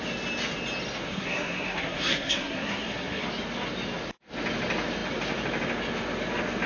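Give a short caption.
Cabin noise inside a Scania articulated bus.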